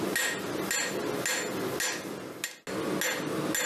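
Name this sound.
hammer and anvil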